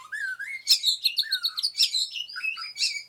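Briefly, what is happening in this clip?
Captive male house finch singing long, rapid, jumbled warbling songs, several in a row with short pauses between them.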